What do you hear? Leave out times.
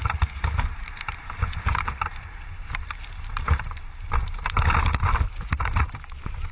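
Wheels rolling down a rough, wet gravel track: a steady low rumble with many rattling knocks and crunches, plus wind buffeting the microphone.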